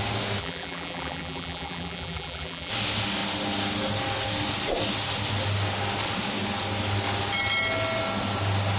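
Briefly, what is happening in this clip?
Rotary single-disc floor scrubber running on a wet, shampooed rug: a steady motor hum under a continuous hiss of the brush working foam into the pile.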